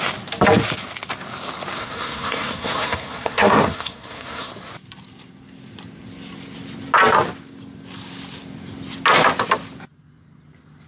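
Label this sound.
wood chopping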